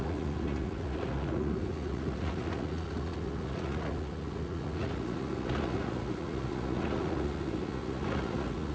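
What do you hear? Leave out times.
Steady engine and tyre noise heard from inside a car driving on a wet road in rain, with a low hum that comes and goes.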